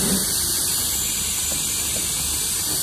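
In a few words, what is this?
dental suction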